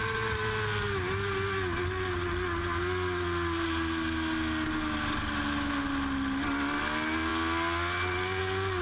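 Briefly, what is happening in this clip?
Yamaha YZF-R6 600cc inline-four race motorcycle heard onboard at high revs, the engine note climbing and dropping again and again as the rider works the throttle and gears through the corners.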